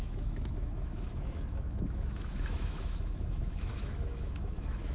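Wind buffeting the microphone over a low, steady rumble aboard a small wooden fishing boat on open sea, with the hiss briefly louder between two and three seconds in.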